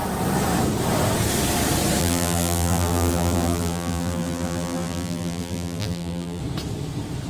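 Touch-free car wash spray jets pelting the car, heard from inside the cabin as a steady rushing hiss that eases off about four seconds in, with two light clicks near the end.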